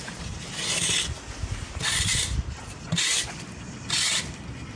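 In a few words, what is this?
footsteps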